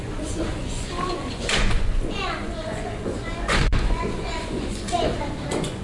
Walking on a corridor, passing by dance studios with workshops going on
soundmap nrw: social ambiences/ listen to the people - in & outdoor nearfield recordings
24 January 2009, 17:29